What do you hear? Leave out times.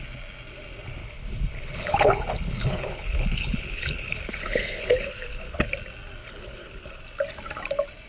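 Muffled underwater sound heard through a GoPro's waterproof housing: water sloshing and gurgling over a steady hum.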